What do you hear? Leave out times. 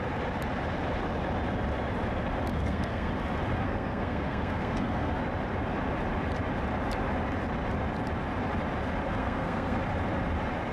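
Freight train of intermodal container cars rolling past close by, a steady, unbroken rumble of wheels on rail.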